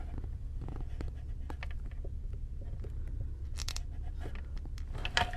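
Small clicks and scrapes of jewelry pliers working metal jump rings on a beaded bracelet, with a louder clatter near the end as the pliers go down on the table.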